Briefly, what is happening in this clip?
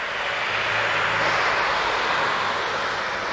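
A vehicle passing on a city street.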